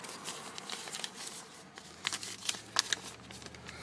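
Paper rustling and crinkling as documents are handled in a glovebox, with a few sharp crackles in the second half. A low steady hum comes in about halfway.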